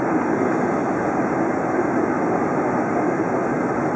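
Steady cabin noise of a Boeing 747-400 taxiing on the ground, its jet engines running at low taxi power. An even rush without distinct events.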